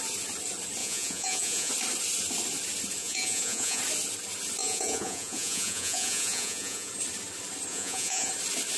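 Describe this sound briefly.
A steel spoon stirring and scraping chopped vegetables sautéing in a pressure cooker pot, with irregular clinks of the spoon against the pot's rim and sides over a steady sizzle.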